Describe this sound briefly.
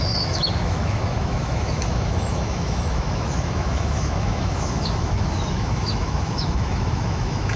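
A steady low rumble.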